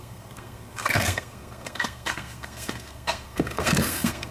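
Carded Hot Wheels cars in plastic blister packs being handled and pulled from a cardboard case: a rustle about a second in, then a run of light clicks and scrapes of card and plastic, and a louder rustle near the end.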